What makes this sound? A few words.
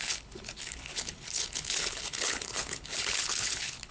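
foil wrapper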